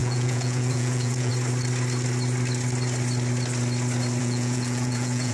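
Engine-driven chestnut hulling machine running steadily as it strips chestnuts from their spiny husks: an even engine drone with a light regular tick about four times a second.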